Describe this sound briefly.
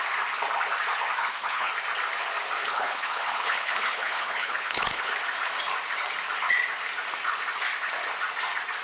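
Potato chunks deep-frying in hot oil: a steady sizzle full of fine crackles.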